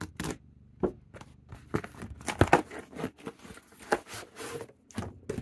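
Cardboard comic-book mailer being torn and pulled apart by hand: a run of irregular rips, scrapes and crinkles of cardboard and paper, the loudest burst about two and a half seconds in.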